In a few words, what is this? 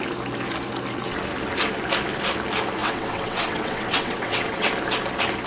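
simmering curry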